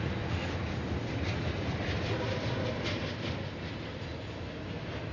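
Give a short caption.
BNSF double-stack intermodal freight train passing close by.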